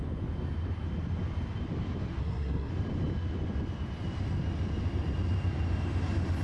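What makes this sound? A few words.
freight train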